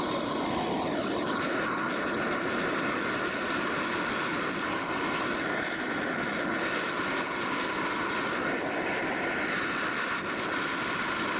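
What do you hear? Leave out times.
Gas blowtorch flame burning with a steady roar as it heats a small bronze globe valve body to silver-solder a threaded sleeve onto it.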